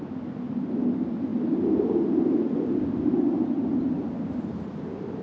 Sound effects > Natural elements and explosions
Gusts on overhead power lines.
lines, line, wire, gale, power, blowing, field-recording, overhead, gusts, howling, gust, wind, storm, windy